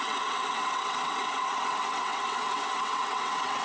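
Hose-fed soldering torch burning steadily, a loud rushing hiss with a steady whistling tone in it, as its flame heats a copper pipe joint at a ball valve for sweat soldering.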